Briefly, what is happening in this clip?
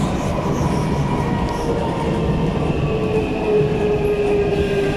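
Onboard sound of an SMRT C151 metro train running on rails.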